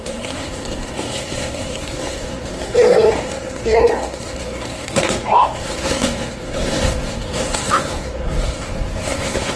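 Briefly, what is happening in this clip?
Plastic courier mailer bag crinkling and crackling as it is handled and pulled open, with irregular sharp crackles.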